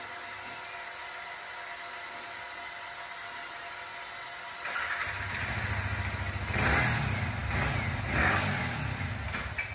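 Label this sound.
motorcycle engine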